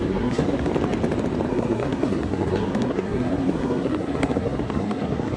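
Wheels of a rolling suitcase running over stone floor tiles: a steady low noise, with a few sharp clicks.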